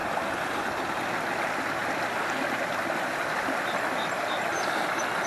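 Small rocky creek running over a little cascade: a steady rush of water.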